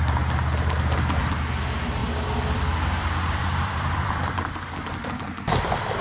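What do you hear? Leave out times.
Diesel freight locomotives approaching at the head of a tank-car train.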